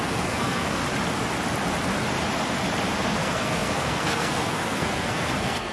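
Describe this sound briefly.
Fast river current rushing and splashing over rocks, a steady noise.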